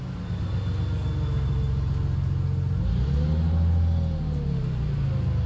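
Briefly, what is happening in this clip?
Forklift engine running with a low, steady drone.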